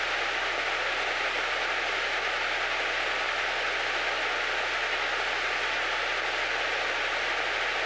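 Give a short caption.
Loud, steady static hiss from the aircraft's radio and intercom audio.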